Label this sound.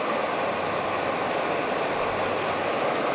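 noise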